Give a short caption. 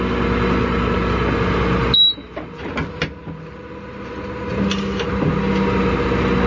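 Big John 65-inch tree spade truck running, its engine and hydraulics working steadily as the spade blades are driven into hard ground full of rocks and roots.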